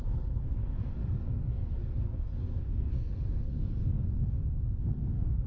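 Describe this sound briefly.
Wind buffeting the microphone of a camera moving along the road: a loud, steady low rumble with a faint steady hum under it.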